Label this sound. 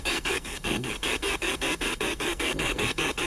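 spirit box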